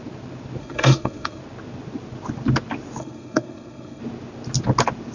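Scattered computer keyboard keystrokes and mouse clicks, with one louder tap about half a second in and a quick run of clicks near the end.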